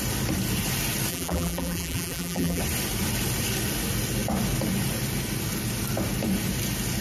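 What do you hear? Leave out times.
Chicken pieces sizzling as they sauté with garlic and onion in a frying pan, stirred with a wooden spatula that knocks and scrapes against the pan every so often. The sizzle is steady, with short taps of the spatula scattered through it.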